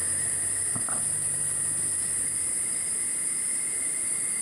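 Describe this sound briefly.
Steady high-pitched insect chorus from the rainforest, an unbroken shrill drone.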